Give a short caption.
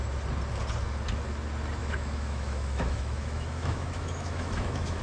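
Caterpillar D7G bulldozer's diesel engine running under load, its pitch rising and falling, with a faint high whine that swells and fades.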